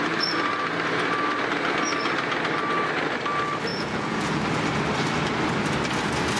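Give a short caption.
Wirtgen W2200 cold milling machine working.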